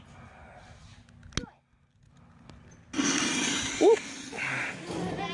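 A sharp click about one and a half seconds in, then, after a moment of silence, a steady hiss from a lit firework fuse burning down inside a pumpkin, with a brief voice over it.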